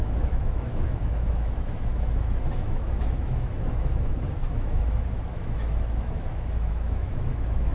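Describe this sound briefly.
Seibu 8500 series 'Leo Liner' automated guideway train running on its rubber tyres along the concrete guideway, heard from inside the car: a steady low rumble with a few faint clicks.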